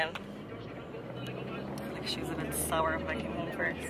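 Steady low rumble of a car's engine and road noise heard from inside the cabin, with short snatches of voices at the start and about three seconds in.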